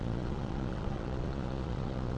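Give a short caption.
Cessna 172S's four-cylinder Lycoming engine and propeller droning steadily in cruise flight, heard inside the cabin as a constant low hum over rushing airflow.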